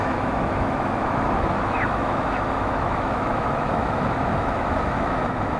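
Motorcycle riding at a steady cruise: the engine runs evenly under a constant rush of wind noise on the bike-mounted microphone.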